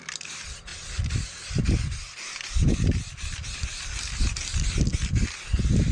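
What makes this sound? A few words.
spray can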